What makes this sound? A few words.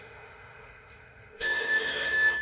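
telephone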